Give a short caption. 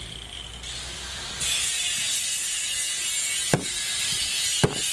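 Cleaver scraping scales off a red fish on a wooden chopping board.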